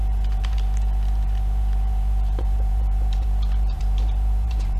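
Scattered light computer-keyboard keystrokes while code is being typed, over a steady low electrical hum with a thin steady tone.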